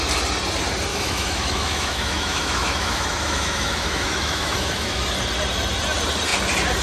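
Heavy diesel truck engine running steadily, a constant low drone.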